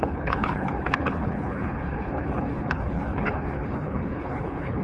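Steady low engine rumble with water noise, as from a boat under way, with a faint steady whine over it. A few sharp clicks come in the first second and two more about three seconds in.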